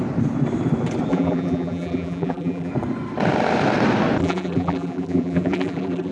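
Many fireworks going off at once across a city: a continuous rumble of distant bangs and pops. A louder burst of crackling comes about three seconds in.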